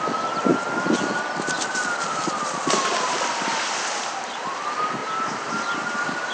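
A siren wailing, its single tone sliding slowly up and down, about one rise and fall every five seconds, with light rustling and knocks underneath.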